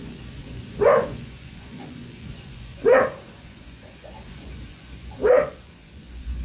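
A dog barking in single barks about two seconds apart, three in all.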